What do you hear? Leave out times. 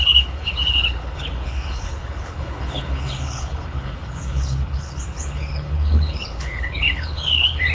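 Birds chirping in short, quick notes over a steady low rumble.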